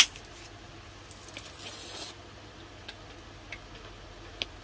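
Craft supplies being handled at a work table: one sharp click just after the start, then a brief hiss and a few light taps.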